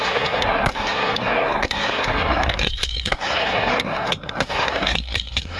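AR-15-type carbine firing single shots close up, about eight irregularly spaced cracks over six seconds, with a steady noise between the shots.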